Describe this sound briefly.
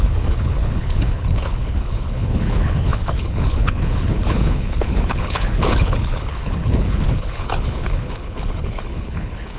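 Mountain bike rolling over a rough dirt trail, with the tyres crunching and the bike clattering and rattling over rocks.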